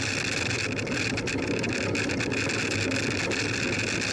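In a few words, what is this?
wind noise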